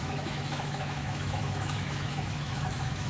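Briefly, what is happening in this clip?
Gravy simmering in a covered kadai on a gas burner: a steady watery bubbling over a steady low hum.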